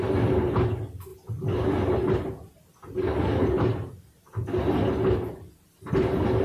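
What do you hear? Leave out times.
Samsung washing machine agitating a wash load.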